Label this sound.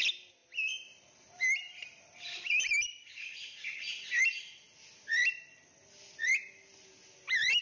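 myna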